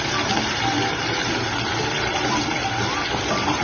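Hot oil sizzling steadily as spice-coated pieces deep-fry in a pot.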